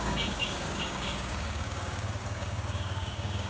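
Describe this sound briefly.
Street traffic noise.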